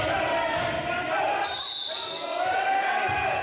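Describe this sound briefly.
Spectators' voices and shouts in a gymnasium, with a basketball bouncing on the hardwood court, echoing in the hall.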